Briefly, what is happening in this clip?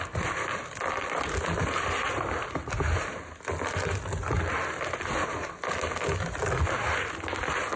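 Dry lavender, baby and tar soap chunks and shavings crushed and crumbled between bare hands: a dense, crunchy crackle in repeated squeezes.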